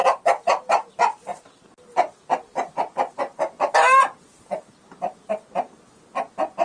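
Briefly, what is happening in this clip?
Chicken clucking.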